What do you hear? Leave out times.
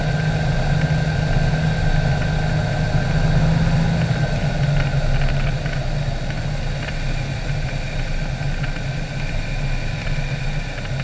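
Cessna 182's six-cylinder piston engine and propeller running at low power, throttled back for landing, heard inside the cabin.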